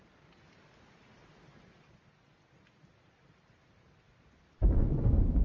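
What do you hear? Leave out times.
Heavy rain falling steadily.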